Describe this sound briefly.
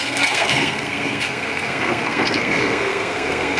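CAT 320D hydraulic excavator's diesel engine running and pulling harder as it digs and swings its bucket, alongside a dump truck's diesel engine idling.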